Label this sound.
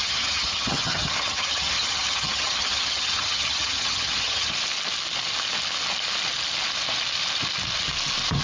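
frying food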